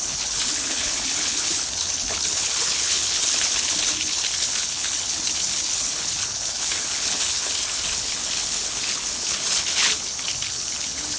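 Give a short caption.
A water hose jet spraying over elephants, making a steady hissing spray with water spattering onto their hides and the wet ground.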